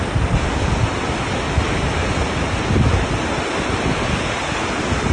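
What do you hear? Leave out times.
Fast mountain river rushing over boulders in a steady roar of white water, with gusts of wind buffeting the microphone.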